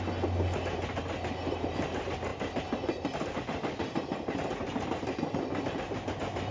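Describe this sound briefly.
A train of 12-series passenger coaches rolling past at speed, wheels clattering rhythmically over the rail joints.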